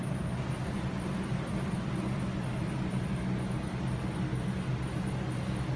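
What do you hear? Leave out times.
A steady low mechanical hum at an even level, with a faint high-pitched whine above it.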